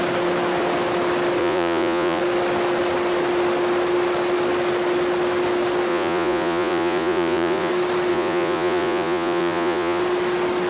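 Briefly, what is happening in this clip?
Onboard sound of an E-flite RC airplane in flight: its electric motor and propeller make a steady hum, with loud wind rushing over the airframe.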